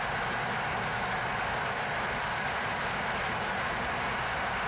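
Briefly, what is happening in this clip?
Steady running noise of an InterCity passenger coach at speed, heard from inside the carriage: an even rolling rush with no breaks or distinct clicks.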